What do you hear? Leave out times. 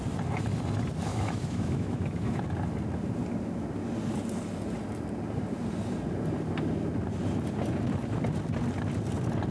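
Driving noise from a Suzuki Hustler kei car with a 660 cc three-cylinder turbo engine: steady tyre and engine noise on a rough winter road, with occasional small knocks and rattles over the bumps and some wind on the microphone.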